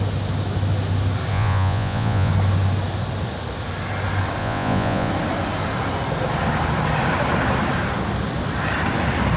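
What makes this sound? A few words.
noise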